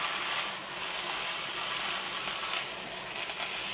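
Shredded vegetables sizzling faintly in oil in a nonstick wok over a low-to-medium gas flame while a spatula stirs them. The hiss eases slightly about a second in.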